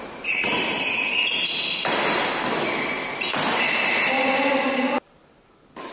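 Doubles badminton rally: rackets striking the shuttlecock and players' feet moving on the court, with some voices. The sound drops out abruptly for about a second near five seconds in.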